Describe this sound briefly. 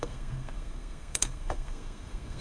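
Clicking at a computer's controls.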